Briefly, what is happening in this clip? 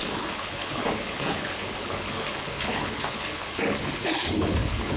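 Sliced onions sizzling steadily as they deep-fry in very hot mustard oil in a kadai.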